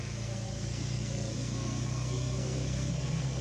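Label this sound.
vehicle engine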